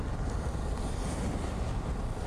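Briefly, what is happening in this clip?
Riding noise from a motorcycle on the move: a loud, steady low rumble of wind and road noise.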